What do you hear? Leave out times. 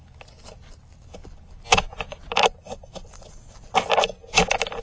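Handling noise right at a hunter's body-mounted camera: clothing and gear rustling, with clusters of sharp clicks and metallic rattles.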